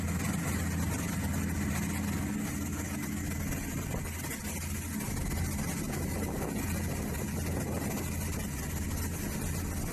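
Fishing boat's engine running steadily, a constant low hum.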